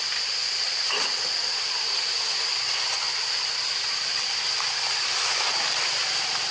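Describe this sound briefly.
Steady high-pitched chorus of insects in tropical forest, with a few sharp clicks and knocks.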